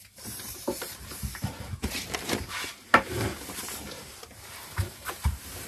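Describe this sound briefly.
Long wooden rolling pins rolling out flatbread dough on round wooden boards: irregular knocks and rubbing of wood on wood, with dough being slapped and handled.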